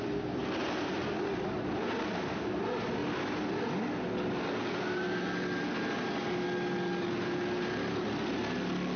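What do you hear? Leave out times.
Ford GT race car's V8 engine running at a steady idle.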